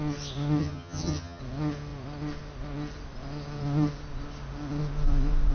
Buzzing Insect
An insect I'm pretty sure was a bee was curious about a newspaper so I dropped my Zoom H1n nearby and it took an interest. A fairly loud bird was chirping nearby.